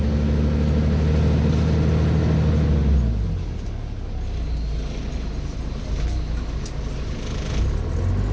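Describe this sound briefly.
Scania Citizen bus diesel engine running under way with a deep, steady rumble.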